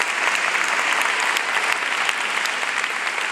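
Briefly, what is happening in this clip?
Audience and performers applauding: a dense patter of clapping that slowly grows quieter and thinner.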